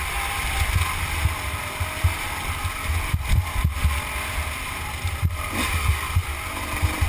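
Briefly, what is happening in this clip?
Dirt bike engine revving up and down as the bike is ridden hard over rough, rocky ground, with heavy wind buffeting on the microphone and frequent knocks and jolts from the terrain.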